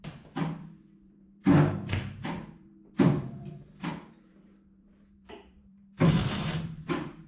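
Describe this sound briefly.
Steel gear-linkage parts being handled and fitted, giving a scatter of sharp metallic knocks and taps.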